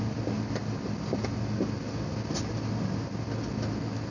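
A steady low hum with a few faint, scattered clicks and knocks, such as someone moving about and handling objects.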